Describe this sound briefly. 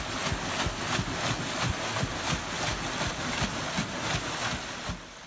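Steel waterwheel turning in a river, its paddles splashing and churning through the rushing water.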